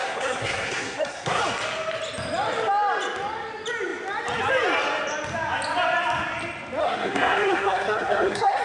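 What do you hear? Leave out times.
Basketball game sounds in a large gym: a ball bouncing on the court under a steady mix of indistinct voices shouting and talking.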